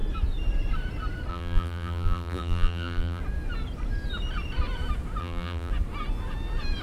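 A flock of birds calling: many short, overlapping honking calls, growing denser about halfway through, over a low steady rumble.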